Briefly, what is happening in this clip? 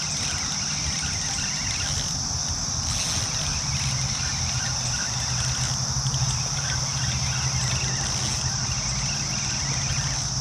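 Chorus of insects, likely crickets, making a steady, unbroken high-pitched trill.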